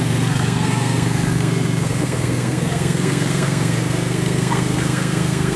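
Wulai Scenic Train (log cart) running through a rock tunnel: a loud, steady low rumble and drone from the cart's running gear on the track.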